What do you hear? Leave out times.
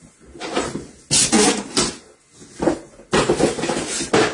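Objects being handled, moved and set down by hand, with irregular knocks, bumps and rustling.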